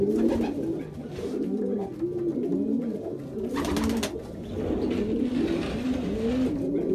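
A loft full of male racing pigeons cooing, many overlapping rising-and-falling coos at once. A brief noisy rustle cuts across about halfway through.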